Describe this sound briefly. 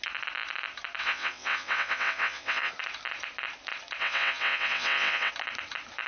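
Geiger counter clicking rapidly and irregularly into a near-continuous crackle. It is picking up radiation from the radium luminous paint on old clock dials.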